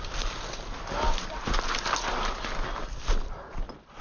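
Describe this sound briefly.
Footsteps crunching through dry leaf litter and a body pushing through dry, twiggy brush, with irregular crackling and rustling of leaves and snapping twigs. Low voices come in briefly in places.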